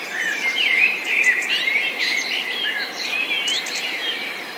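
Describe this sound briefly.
A chorus of many birds chirping and twittering over a steady background hiss.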